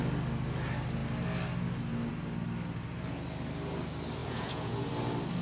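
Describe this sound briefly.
Husqvarna Rider ride-on mower's engine running steadily while cutting grass with the cutting deck engaged, its level swelling and easing slightly.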